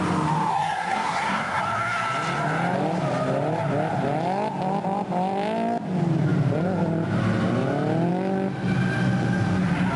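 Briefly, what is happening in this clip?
Drift cars' engines revving hard, the pitch rising and falling again and again as they slide through the corners, with tyres skidding and squealing.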